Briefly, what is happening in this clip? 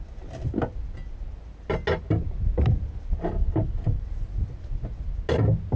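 Pry bar levering an outboard motor on an aluminum boat transom: a string of scattered metal clanks and knocks as the bar shifts and bites.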